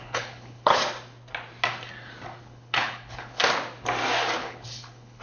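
Small items being handled on a wooden desk: several sharp knocks and clicks, then longer sliding and rubbing sounds in the second half, over a faint steady low hum.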